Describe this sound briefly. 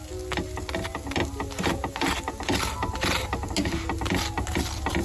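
Aloo paratha frying on a hot nonstick tawa, sizzling as a spatula repeatedly presses and scrapes it against the griddle in short strokes.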